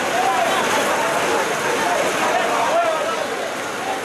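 Many people's voices overlapping in calls and shouts over a dense, steady rushing noise.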